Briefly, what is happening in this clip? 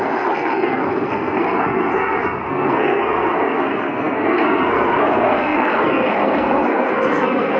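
Jet noise of a MiG-29 fighter's twin Klimov RD-33 turbofan engines as it flies overhead.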